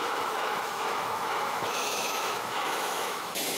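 A dog breathing noisily through a basket muzzle while being handled, with a few louder breaths, the strongest about one and a half seconds in and another just before the end.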